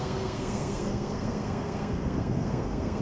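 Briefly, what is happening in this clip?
Steady engine and road noise of a moving vehicle heard from on board, with a low hum.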